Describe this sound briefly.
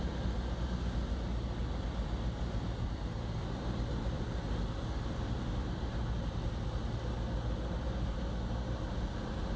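Savannah XL light aircraft's propeller engine running steadily at low power as the plane taxis after landing, heard from inside the cockpit.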